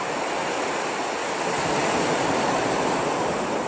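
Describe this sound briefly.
Sea surf breaking on a sandy beach.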